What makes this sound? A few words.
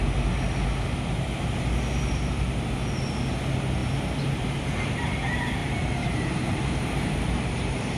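animal call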